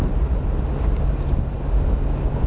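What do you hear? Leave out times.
Suzuki SJ413 four-wheel-drive driving at steady speed, its engine droning evenly over low road rumble, with heavy wind buffeting the microphone. A few faint clicks, such as body rattles, come through now and then.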